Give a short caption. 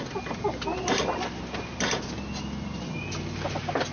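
Scattered clicks and knocks of hands working parts inside the bare metal door shell of a 1991 Ford F-150, with birds calling faintly in the background.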